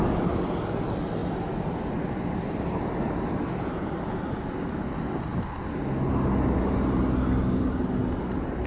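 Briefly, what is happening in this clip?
Wind rushing over the microphone of a bicycle ride along a wet road.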